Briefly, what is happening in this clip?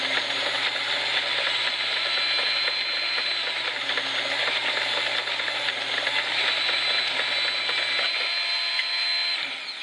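High-speed rotary tool (die grinder) whining steadily as its bit cuts a hole into a rubber stopper spinning in a lathe, with the lathe motor running underneath.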